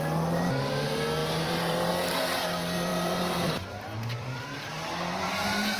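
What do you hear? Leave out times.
Sport motorcycle engine accelerating, its pitch climbing and dropping back as it shifts up through the gears.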